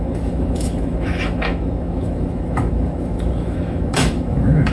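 Light clicks and taps of tweezers and a small parts tray being handled, with one sharp tap about four seconds in, over a low steady hum.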